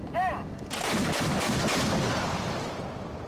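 Anti-aircraft gunfire: a loud report about half a second in, rumbling and dying away over about two seconds.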